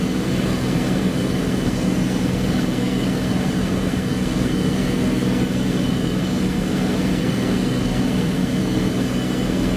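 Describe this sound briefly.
Beechcraft Bonanza's six-cylinder piston engine and propeller droning steadily in flight, heard inside the cockpit, with a thin steady high-pitched tone above the drone.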